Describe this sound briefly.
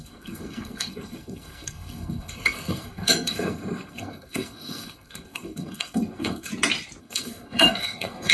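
People eating rice and curry with their fingers from metal plates: scattered light clinks and scrapes against the plates, with soft chewing and lip-smacking.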